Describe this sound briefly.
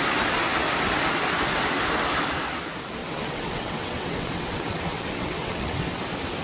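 Small rocky stream running over stones with a small waterfall splashing into a pool: a steady rush of water.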